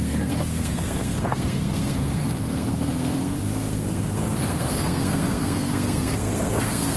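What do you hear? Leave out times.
Motorcycle engine running steadily at cruising speed along a gravel road, with tyre noise from the loose gravel and wind buffeting the microphone.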